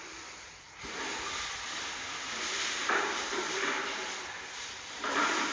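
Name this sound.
hiss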